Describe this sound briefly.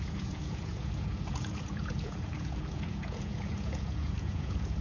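Small lake waves lapping and trickling with light irregular splashes, over a steady low rumble.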